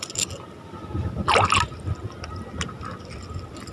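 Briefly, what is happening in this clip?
Shallow sea water sloshing and splashing as a small fish is reeled in and landed by hand.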